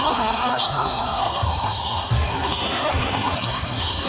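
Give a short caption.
A basketball bouncing on an indoor court as players dribble and pass during a game, with players' voices calling out. The sound echoes in a large hall.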